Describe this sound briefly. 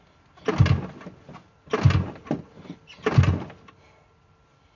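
Two-stroke engine of a modified Polaris 700 snowmobile being pull-started cold with a broken primer.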